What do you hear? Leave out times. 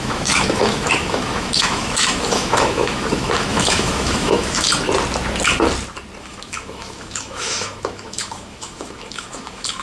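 Close-miked chewing of a mouthful of nasi Padang eaten by hand: a dense run of wet mouth clicks and crunchy bites.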